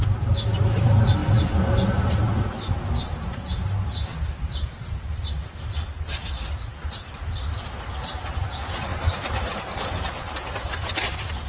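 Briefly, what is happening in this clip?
Outdoor ambience.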